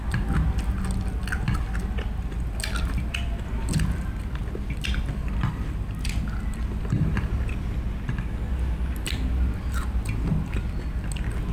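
Close-miked chewing of kimbap, a seaweed-wrapped rice roll, with irregular short sharp clicks one to three times a second.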